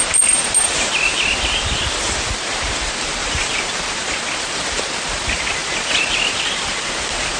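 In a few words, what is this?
fishing bell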